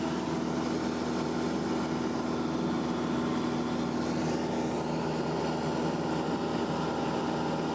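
Single-engine light aircraft's engine and propeller heard from inside the cabin in cruising flight: a steady, loud drone with wind noise.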